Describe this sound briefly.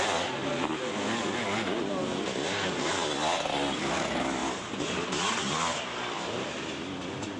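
Several sidecarcross outfits' motorcycle engines racing past on a dirt track, their engine notes rising and falling as they rev and shift.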